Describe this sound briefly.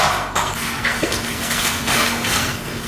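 Stainless steel kitchen equipment being moved and fitted.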